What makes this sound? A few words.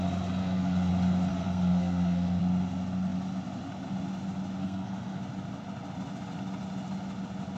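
combine harvester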